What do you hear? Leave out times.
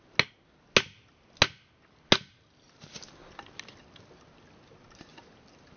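Green bamboo being cut with a curved knife against a log: first a quick run of light, rapid strokes.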